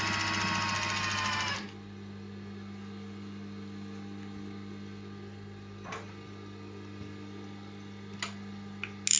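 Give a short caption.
Yamata FY5565 industrial sewing machine stitching in bursts over a steady motor hum.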